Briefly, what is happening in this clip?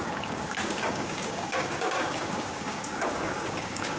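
Cats eating food from plastic trays.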